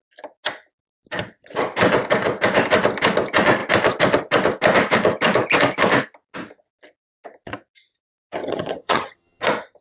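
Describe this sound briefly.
A double-barrel bassoon reed profiler shaving cane.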